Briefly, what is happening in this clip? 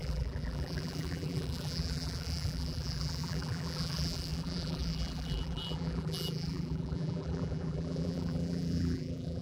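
A long procession of motorcycles passing one after another, engines running steadily.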